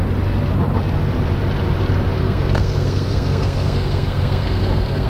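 Steady engine and road noise inside a moving car's cabin, with a faint click a little under three seconds in.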